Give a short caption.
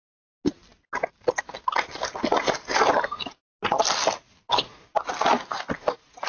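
Sealed trading-card pack wrappers crinkling and rustling against each other and the cardboard hobby box as packs are pulled out and stacked. The sound comes in irregular bursts with short silent gaps.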